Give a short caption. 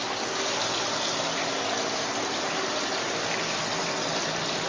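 Marinated chicken pieces deep-frying in hot oil in a stainless steel pan: a loud, steady sizzle that starts as the pieces go in.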